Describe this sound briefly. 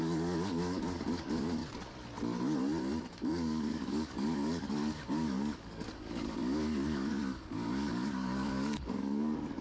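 Beta RR 200 two-stroke single-cylinder enduro motorcycle engine being ridden off-road, its revs rising and falling again and again as the throttle is opened and closed. Heard from on the bike.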